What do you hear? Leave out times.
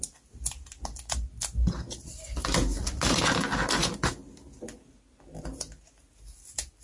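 Crafting supplies handled on a desk: light clicks and taps throughout.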